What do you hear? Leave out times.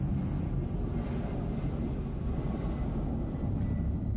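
Boeing 757-300 jet engines at takeoff thrust during the takeoff roll.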